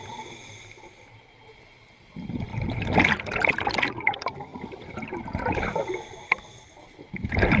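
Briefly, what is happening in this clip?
Scuba diver breathing underwater through a regulator.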